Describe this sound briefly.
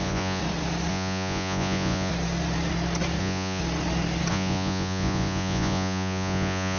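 Carpet-cleaning extraction wand running over carpet: a steady rush of vacuum suction over a steady machine hum.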